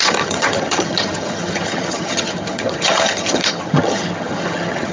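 Trading cards being shuffled and handled, making quick crisp clicks in two bunches, about a second in and again around three seconds, with a soft low thump near four seconds.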